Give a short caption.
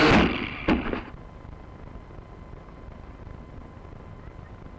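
Drone's propeller motors whining loudly right at the microphone.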